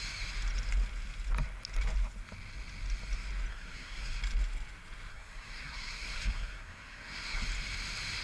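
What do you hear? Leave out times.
Downhill mountain bike run on a gravel trail: wind buffeting the camera microphone as a low rumble, over tyres rolling and crunching on dirt and loose stones, with a few sharp knocks and rattles from the bike hitting bumps.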